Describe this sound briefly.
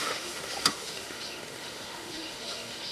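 Cauliflower and snakehead fish curry sizzling in a wide aluminium pan over a wood fire, with several sharp metal clanks from the lid coming off and the spatula knocking the pan.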